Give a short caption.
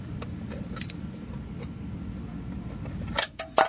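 Light metal clicks and clinks of hand tools on a truck's alloy wheel as the center cap is pried off and a lug-nut socket is fitted.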